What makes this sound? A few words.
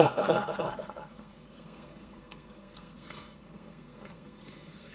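person eating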